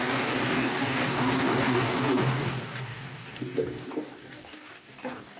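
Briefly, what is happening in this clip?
Toilet flush from a high-level Shires Rubberwell cistern into a Twyford Classic pan.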